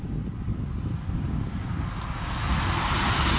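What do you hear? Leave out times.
TGV high-speed train passing at speed.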